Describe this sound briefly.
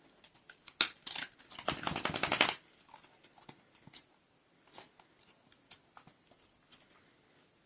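A Jack Russell terrier crunching dry kibble, with scattered sharp crunches.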